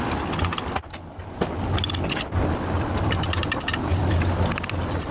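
Brick trowels scraping mortar and tapping bricks into place on a brick wall: a run of sharp clicks and scrapes. A steady low hum runs underneath.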